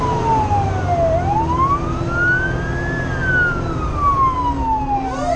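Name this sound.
siren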